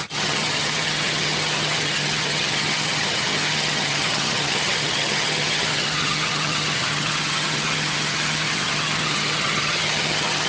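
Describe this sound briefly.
P-51D Mustang's Packard Merlin V-12 engine running steadily in flight, heard inside the cockpit together with rushing air noise.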